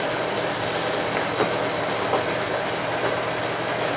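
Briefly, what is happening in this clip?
Kearney & Trecker horizontal milling machine switched on and running steadily.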